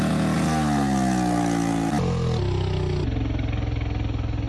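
A Hero motorcycle with a loud aftermarket exhaust being ridden. The exhaust note falls away as the throttle is eased over the first two seconds. It then holds steadier, lower notes, shifting abruptly a couple of times.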